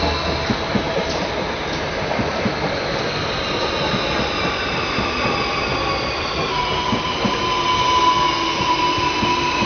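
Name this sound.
train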